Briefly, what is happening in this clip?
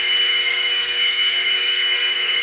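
Sieg X2 mini mill running, its spindle driving an end mill that plunges a hole into an aluminium plate: a steady machine whine.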